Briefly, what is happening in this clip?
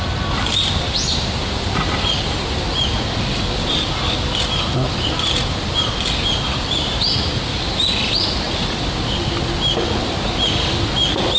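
Japanese sparrowhawk nestlings begging at the nest as the female feeds them. Thin, high chirps, each with a quick upward hook, repeat throughout.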